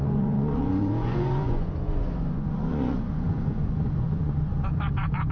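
C6 Corvette Grand Sport's LS3 V8, fitted with long-tube headers and with the catalytic converters deleted, heard from inside the cabin. The revs rise hard, drop about one and a half seconds in, rise briefly again, then settle into a steady low drone at cruise.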